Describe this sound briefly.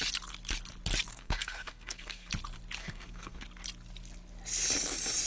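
Wet chewing with small clicks of a metal fork on a plastic bowl.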